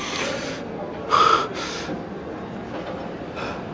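A person breathing hard in a few sharp, breathy gasps through nose and mouth, the loudest about one and a half seconds in.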